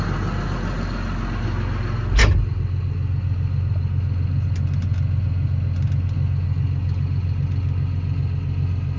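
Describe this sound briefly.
John Deere 7215R tractor's six-cylinder diesel idling steadily, heard from inside the cab.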